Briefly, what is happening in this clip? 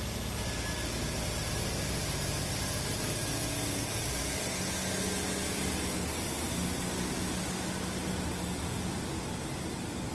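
Diesel railcar train pulling out of the station: its engines run up and shift in pitch several times as it gathers speed, with a rising whine.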